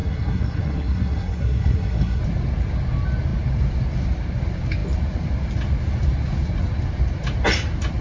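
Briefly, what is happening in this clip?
Steady low rumble of a GO Transit commuter train running along the track, heard from inside the coach.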